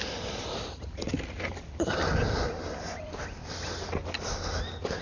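Light handling noise: scattered small knocks, clicks and rustles as tools and the plastic valve box are moved about. There is no steady motor sound, so the drill is not running.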